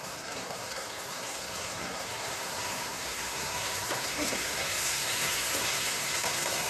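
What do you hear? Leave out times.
Poppy-seed and sesame paste sizzling in hot mustard oil in a nonstick frying pan as it is stirred with a metal slotted spoon.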